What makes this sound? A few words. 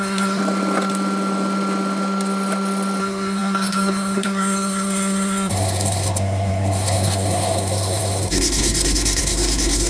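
sandpaper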